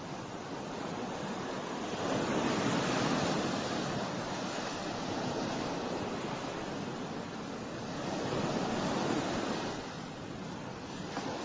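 Ocean surf: waves breaking and washing in as a steady rushing noise, swelling louder about two and a half seconds in and again about eight and a half seconds in.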